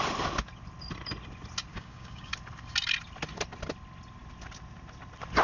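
Footsteps crunching on gravel with scattered knocks and clatter, a few short scuffs standing out among irregular clicks.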